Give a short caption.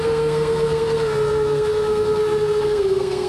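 iFlight Chimera7 FPV quadcopter's brushless motors and propellers whining in flight, the pitch sinking and rising a little as the throttle changes.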